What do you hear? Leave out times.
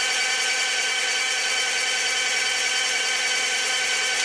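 Dual-drive electric bike's 1600-watt mid-drive motor and rear hub motor running together, spinning the lifted rear wheel.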